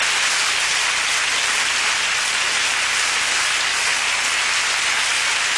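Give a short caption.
Theatre audience applauding steadily after a ballet performance ends.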